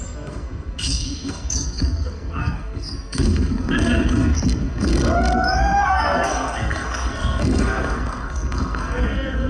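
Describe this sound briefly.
A basketball bouncing and thudding on a hardwood gym floor during a game, with voices and a few high squeaks.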